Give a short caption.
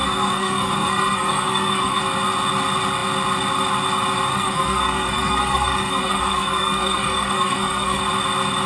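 Fadal VMC5020A CNC vertical mill running, its spindle turning a face mill in the air without cutting while flood coolant sprays: a steady machine whine with several pitches over a wash of spray.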